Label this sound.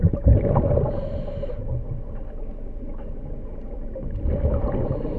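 underwater water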